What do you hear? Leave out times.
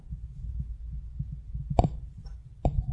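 Handling noise on a hand-held camera: a low rumble with about half a dozen scattered knocks and clicks.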